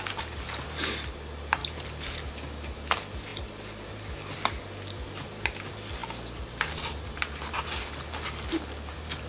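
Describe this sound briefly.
A man biting into and chewing a McDonald's Quarter Pounder, with short wet smacks and clicks scattered throughout. A steady low hum runs underneath.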